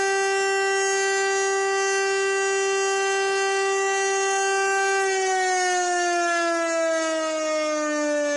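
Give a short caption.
Outdoor warning siren sounding a test.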